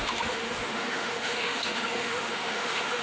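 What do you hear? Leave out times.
Steady, faint buzzing of many flies swarming at a carcass, with a few faint scattered clicks.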